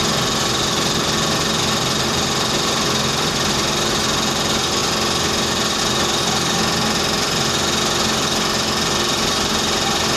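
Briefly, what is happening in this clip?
A motor-driven machine running at a steady pitch: a constant hum with several steady tones over a hiss.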